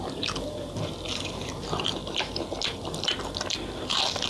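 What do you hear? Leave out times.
Close-miked eating by mouth: biting and chewing fried fritters, with irregular crisp crunches and wet clicks throughout.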